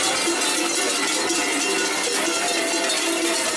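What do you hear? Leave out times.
Many hand-held cowbells ringing and jangling together, carried by a marching group of costumed carnival figures. The ringing is dense and continuous, with no single strokes standing out.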